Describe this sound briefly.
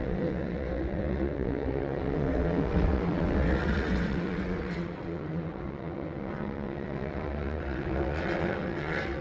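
NASCAR Next Gen Cup cars' V8 engines running at racing speed, their pitch repeatedly climbing and falling as they accelerate, shift and slow.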